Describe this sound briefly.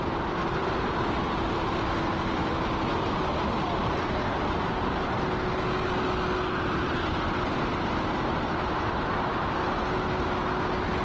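Wind rushing over the camera microphone in flight under a tandem paraglider, steady and loud.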